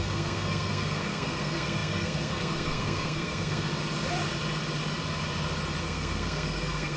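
Lathe-mill combo under CNC control at the end of a milling program, its motors giving a steady hum with a few fixed tones. A brief louder patch comes about two and a half seconds in, and a low rumble builds over the last couple of seconds before stopping abruptly near the end.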